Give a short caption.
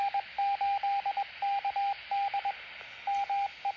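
Baofeng handheld radio speaker receiving a repeater.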